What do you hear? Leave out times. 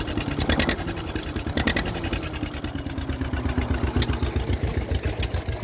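Novo two-cylinder stationary engine running steadily, its firing heard as a fast, even pulse.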